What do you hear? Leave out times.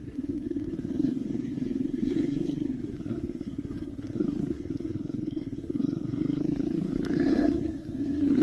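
KTM dirt bike engine heard up close, revving up and down over and over as the throttle is opened and closed through the gears, with a few brief drops where it comes off the throttle.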